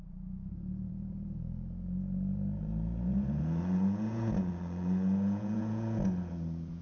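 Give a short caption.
Mk5 VW GTI's turbocharged 2.0-litre four-cylinder heard through a Manzo cat-back exhaust, its note rising and falling several times with two sharp cracks where it turns, echoing off concrete.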